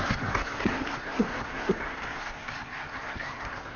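Audience applauding, the clapping fading out gradually toward the end, with a few footsteps on the stage in the first couple of seconds.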